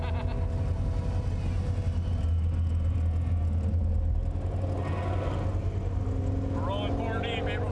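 V8-swapped Mazda RX2's Gen V LT V8 idling, a steady low rumble heard from inside the cabin.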